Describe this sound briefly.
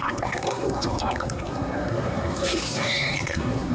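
Sea water lapping and dripping at the shoreline.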